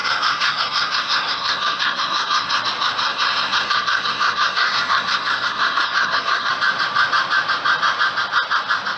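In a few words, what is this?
model train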